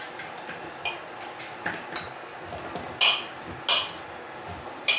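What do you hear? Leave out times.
Hands kneading chapathi dough in a steel bowl, the wrist bangles clinking against one another and the bowl in short sharp clicks.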